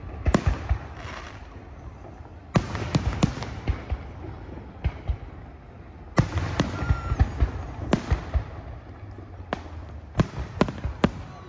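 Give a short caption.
Aerial fireworks shells bursting overhead: sharp bangs in irregular clusters, some in quick succession, with a low rumble rolling on between them.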